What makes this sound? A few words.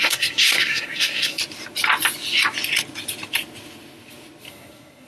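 book page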